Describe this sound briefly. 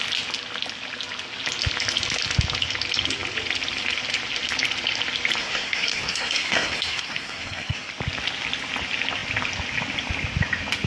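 Gram-flour-battered potato cutlets (aloo tikki) deep-frying in hot oil: a steady sizzle full of small crackles and pops.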